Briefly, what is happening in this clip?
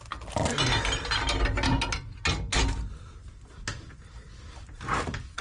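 Steel tool parts clinking, clicking and scraping as a threaded-rod bearing press is taken off an Opel Admiral B wheel hub and a metal ring is fitted over the newly pressed-in wheel bearing.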